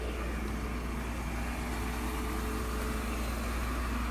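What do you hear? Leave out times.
Flatbed tow truck's engine running steadily, a low drone with a steady hum over it.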